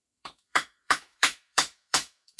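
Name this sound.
stone knocking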